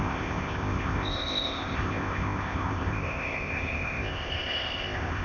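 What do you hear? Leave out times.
Steady low rumble of idling emergency-vehicle diesel engines.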